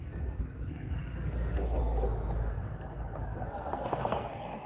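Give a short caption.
Wind buffeting a handlebar-mounted phone's microphone while riding a bicycle, with tyre noise on the concrete, swelling and easing.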